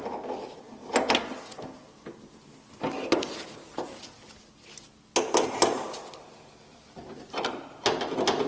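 Adjustable spanner clicking and clattering against brass isolation valve nuts as the valve connections on a combi boiler are tightened, in about five short bursts.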